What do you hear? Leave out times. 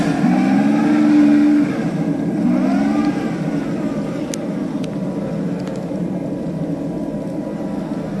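Radio-controlled model tank driving.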